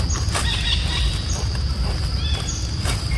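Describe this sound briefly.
Outdoor ambience dominated by a steady high-pitched insect drone.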